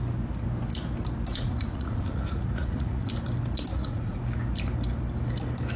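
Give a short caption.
Close-miked gum chewing: irregular wet clicks and smacks.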